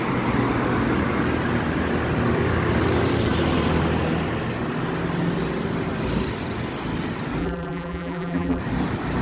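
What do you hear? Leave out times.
Town street traffic: cars and motor scooters passing one after another, their engine and tyre noise swelling and fading.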